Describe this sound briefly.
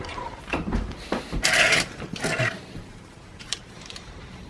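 Clothing on hangers being handled.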